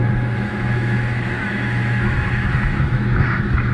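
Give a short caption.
Dive boat's engine running steadily at cruising speed, with wind and water rushing past the hull.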